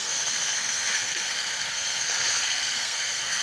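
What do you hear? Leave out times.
Meat curry sizzling in a frying pan on a portable gas stove, a steady hiss, as it is stirred with a spoon that clicks sharply against the pan a few times.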